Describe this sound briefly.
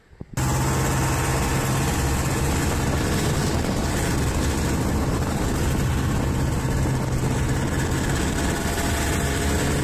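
Snowmobile engine running under way, heard from the seat, over a loud hiss of track and snow.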